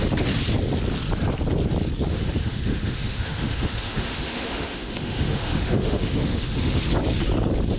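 Mountain bike descending a dirt trail at speed: wind rushing over the microphone and tyres rolling on dirt, with a steady clatter of small knocks as the bike runs over bumps.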